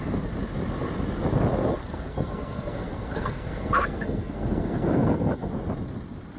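Car driving along a street, a steady rumble of engine and tyres that swells twice, with a couple of short sharper sounds about three seconds in.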